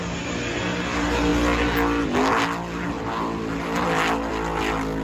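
Offshore race boat engines running at speed, mixed with a helicopter flying low overhead; the engine note dips briefly about two seconds in.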